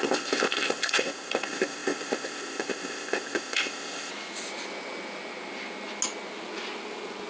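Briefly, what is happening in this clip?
Kitchen handling sounds: a rapid run of small clicks and crackles.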